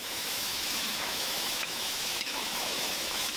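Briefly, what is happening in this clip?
Steady sizzling hiss of coconut milk poured into a hot karahi of rice and peas, with a metal spoon clicking against the pot a few times as it is stirred.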